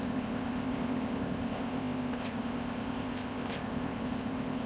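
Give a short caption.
Freightliner Cascadia semi truck running down the road, a steady engine and road drone heard inside the cab.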